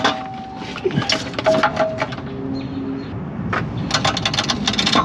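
Light metal clinks and knocks with a few short squeaks as a manual transmission on a low-lift transmission jack is worked into place under the car, followed by a quick run of clicks about three and a half seconds in.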